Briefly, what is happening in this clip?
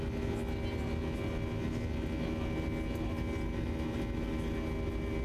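Boeing 737-800's CFM56-7B turbofan engines heard from inside the cabin, spooling up for take-off.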